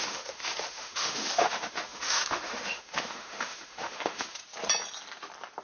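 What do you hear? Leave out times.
Irregular crunching and rustling of someone moving on foot over loose rubble, with clothing rubbing close to the microphone.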